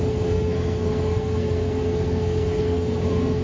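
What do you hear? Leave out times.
Haul truck's diesel engine running steadily under way, heard from inside the cab, with a constant whine over the low engine drone.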